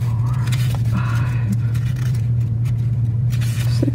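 Pages of a thin staple-bound pocket notebook being leafed through one by one as they are counted, with short papery rustles and flicks. A steady low hum runs underneath.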